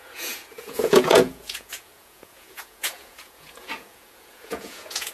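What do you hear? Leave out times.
Handling noises.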